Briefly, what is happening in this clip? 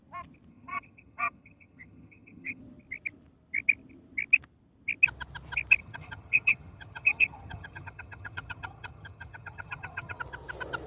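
Female common quail calling.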